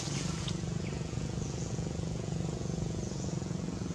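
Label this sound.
engine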